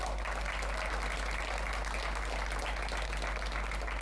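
Audience applauding, a faint, steady patter of many hands clapping.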